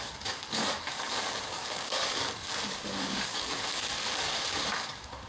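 Clear plastic clothing bag crinkling and rustling as it is handled and a garment is pulled out, with a sharp louder crackle a little over one and a half seconds in.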